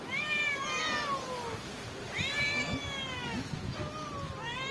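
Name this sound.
cat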